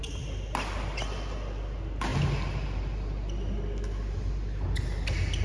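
Badminton rackets striking the shuttlecock in a doubles rally: a string of sharp cracks at uneven intervals, some in quick succession, over the steady hum and murmur of a large indoor hall.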